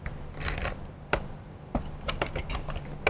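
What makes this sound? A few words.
Allen key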